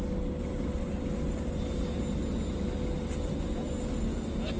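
Steady low drone of heavy port machinery, with a thin steady hum above it, as the crane holds the speed boat in its slings.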